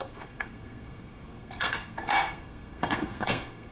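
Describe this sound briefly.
Scattered clicks, knocks and light scrapes of hard panels and end pieces being handled, screwed and fitted together on a wooden workbench.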